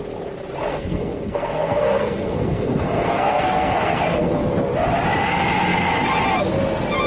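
Truck engine revving up and down several times, its pitch rising, holding and falling again every second or two.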